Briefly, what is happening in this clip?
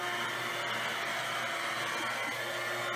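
A red electric stick vacuum cleaner runs steadily with a high motor whine while its nozzle is pushed over a cat's fur.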